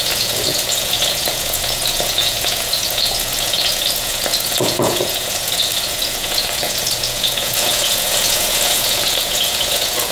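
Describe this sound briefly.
Poplar fieldcap mushrooms frying in hot cooking oil in a nonstick pan, topped with grated cheese melting: a steady sizzle with fine crackling spits.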